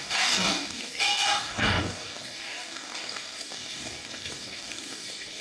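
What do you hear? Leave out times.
Guyanese egg ball, an egg coated in batter, deep-frying in hot oil: a steady sizzle.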